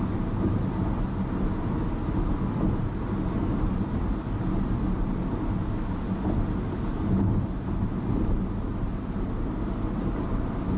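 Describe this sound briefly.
Steady low rumble of a car driving at expressway speed: tyre, road and engine noise with a faint hum, holding even throughout.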